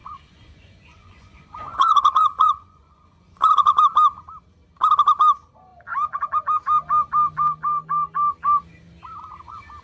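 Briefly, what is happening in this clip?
Zebra dove singing.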